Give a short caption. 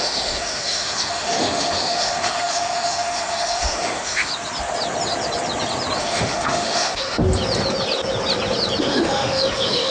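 Birds chirping in quick, high, repeated calls over a steady hiss.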